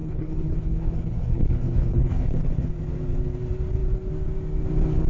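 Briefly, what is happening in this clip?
Datsun 2000 roadster's 2.0-litre four-cylinder race engine running hard, heard from its open cockpit.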